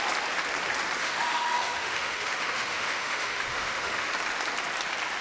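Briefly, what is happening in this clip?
A faint held tone dies away.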